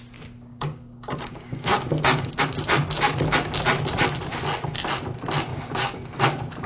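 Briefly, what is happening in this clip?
Ratcheting hand screwdriver clicking as it drives screws into the plastic top handle of a miter saw.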